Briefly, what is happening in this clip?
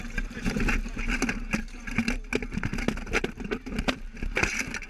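Steel weapons and plate armour clanking and crashing in a full-contact armoured melee, many irregular sharp blows, over the steady noise of a shouting crowd.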